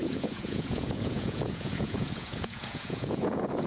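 Wind buffeting the microphone over water rushing past the hulls of a small sailing catamaran under way.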